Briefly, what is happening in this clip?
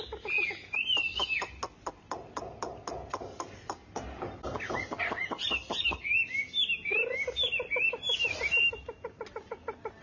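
Chinese hwamei singing.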